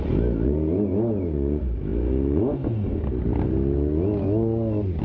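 Harley-Davidson motorcycle engine idling and being revved several times, its pitch rising and falling with each blip of the throttle.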